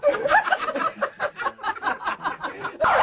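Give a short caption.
A person laughing in quick, rhythmic snickers.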